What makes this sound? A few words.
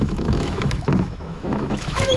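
kayak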